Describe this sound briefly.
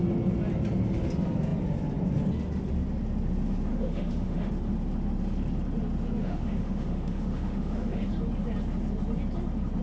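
Cabin sound of a MAN NL202 city bus under way: steady diesel engine drone and road noise.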